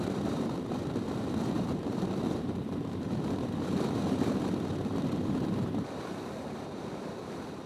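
Honda Gold Wing motorcycle running at road speed, a steady engine hum under wind and road rush. About six seconds in, the low hum drops away suddenly, leaving quieter wind and tyre noise that fades.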